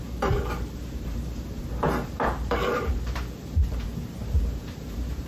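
Kitchen dishes and utensils clinking and knocking: several sharp clatters in the first half, then a couple of dull thumps, over a low steady hum.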